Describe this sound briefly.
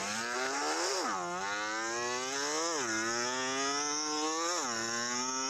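A young man's vocal imitation of a Yamaha R15 motorcycle.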